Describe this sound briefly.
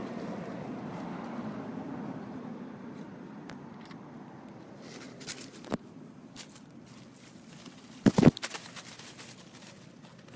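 A passing vehicle.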